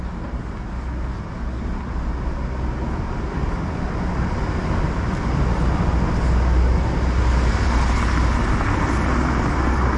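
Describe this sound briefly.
A car passing close by on the street.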